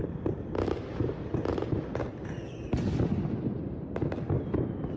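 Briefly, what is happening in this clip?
Aerial fireworks going off in quick succession.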